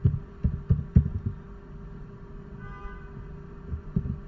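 Computer keyboard keystrokes: about five dull taps in quick succession in the first second and a half, then a single tap near the end, over a steady low hum.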